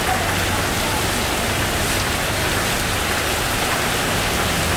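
Heavy downpour: steady rain pouring onto a flooded street and pavement.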